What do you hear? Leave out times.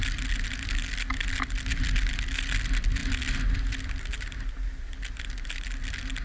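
Skis sliding over snow, with wind rumbling on the camera's microphone: a steady rushing hiss over a low buffeting rumble.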